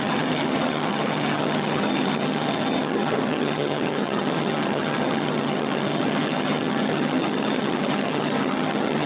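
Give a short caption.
3-axis CNC router's spindle running and milling a copper plate: a loud, steady whirring noise with a constant low hum, without a break.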